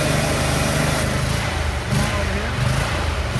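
An 18-horsepower Honda engine running steadily, driving a high-pressure pump, with the hiss of water jetting from the hose nozzle on its stream setting. The hiss swells and drops a few times.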